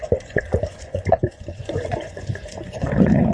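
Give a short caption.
Muffled water sloshing and bubbling around an underwater camera housing as a diver swims, with many small clicks and knocks.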